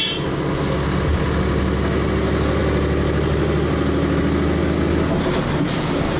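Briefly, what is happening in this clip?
Cummins ISL-G natural-gas engine and Allison B-400R transmission of an Orion VII NG CNG bus, heard from inside the passenger cabin while the bus is under way. The engine's pitch shifts up and down in several steps as the bus changes speed.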